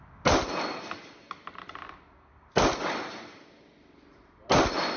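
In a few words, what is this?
pistol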